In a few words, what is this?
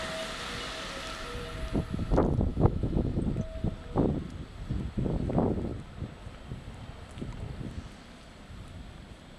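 train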